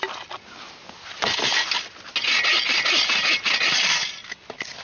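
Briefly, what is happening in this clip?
Kindling being handled, snapped and pushed into a small metal tent wood stove. There are irregular crackles, rustles and clicks, with two longer, louder stretches of crackling, and the stove's metal door and parts knock and clink.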